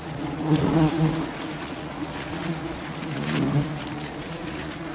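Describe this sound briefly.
A swarm of wild honeybees buzzing around the microphone as their comb is cut from a branch. It is a steady hum that swells several times as single bees fly close past, one of them dipping and rising in pitch as it goes by.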